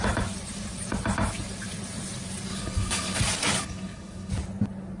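A wooden spoon knocking on a ceramic plate as mashed potato is spooned onto it: two quick clusters of sharp knocks about a second apart, then softer scraping and a few light taps as food is set on the plate.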